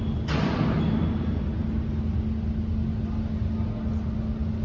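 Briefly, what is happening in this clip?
Steady low rumble and hum of the machinery at a robotic welding station.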